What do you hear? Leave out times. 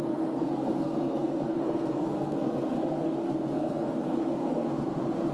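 Steady roar of a Boeing 767's engines and rushing air heard inside the passenger cabin during the approach to landing, with a constant low drone under it.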